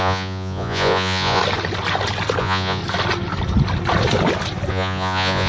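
Hands groping and sloshing in shallow muddy water, with irregular small splashes and trickles, and a short lull about half a second in.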